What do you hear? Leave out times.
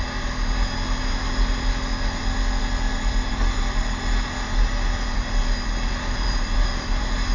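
Can-Am Outlander ATV engine running at a steady cruising speed on a gravel road, with a low rumble on the microphone.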